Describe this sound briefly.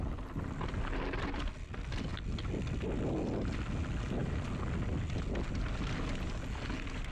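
Mountain bike descending a rocky trail at speed: a loud rumble of wind buffeting the camera microphone.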